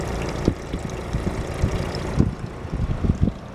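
Antique Westinghouse vending-machine refrigeration compressor running steadily in its on-cycle, with several short knocks over it in the second half, as the level drops.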